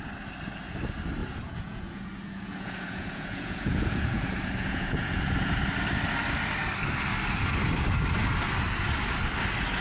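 MAN TGM 18.340 fire engine's 340 hp diesel engine running as the truck drives slowly up and passes close by, getting louder from about three and a half seconds in. There is a single sharp knock about four and a half seconds in.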